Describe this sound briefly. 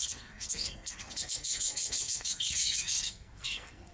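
A flock of budgerigars chirping and chattering, in bursts of rapid high chirps with quieter spells between.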